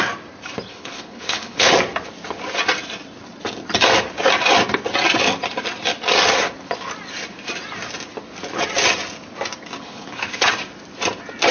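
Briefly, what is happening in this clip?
Metal spade digging into dry soil.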